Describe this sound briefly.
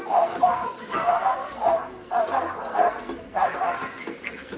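Dog barking repeatedly in short bursts, with a pause early on.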